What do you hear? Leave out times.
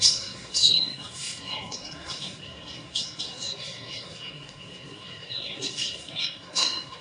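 Birds chirping and calling, with many short chirps and a few brief whistled notes.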